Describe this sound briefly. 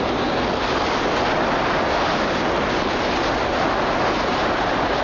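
Yamaha GP1800R SVHO jet ski's supercharged 1.8-litre four-cylinder engine running steadily under way at speed, with the rush of water and wind.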